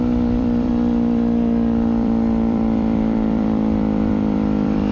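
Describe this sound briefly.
Yamaha WR125 supermoto's 125 cc single-cylinder four-stroke engine running through an aftermarket exhaust while riding.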